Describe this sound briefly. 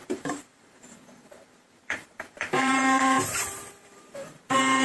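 A few light clicks as the powder pan is set on the scale.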